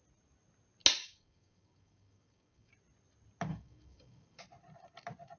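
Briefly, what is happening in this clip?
Small metal clicks and ticks of a precision screwdriver driving a tiny screw into a metal HDD caddy's bracket.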